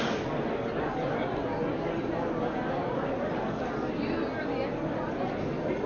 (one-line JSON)
{"title": "Safeco Cafeteria - Cafeteria", "date": "1998-10-26 11:37:00", "description": "The sound level gradually builds as a big corporate lunch room fills up. What begins as individual diners morphs into an amorphous sea of white noise, a comforting wash of undifferentiated humanity.\nMajor elements:\n* Patter\n* Dishes, glasses and silverware\n* Chairs and trays\n* Ice dispenser\n* Microwave ovens\n* A cellphone\n* One diner realizes she's being recorded", "latitude": "47.66", "longitude": "-122.31", "altitude": "62", "timezone": "America/Los_Angeles"}